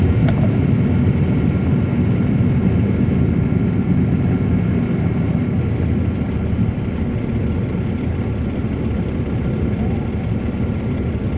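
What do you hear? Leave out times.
A 2007 MCI D4500CL transit coach's Caterpillar C13 ACERT diesel engine running, heard from inside the bus as a steady drone.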